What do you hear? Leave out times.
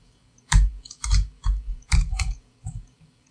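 Computer keyboard keystrokes and clicks in short clusters, with brief pauses between them, as code is typed and edited.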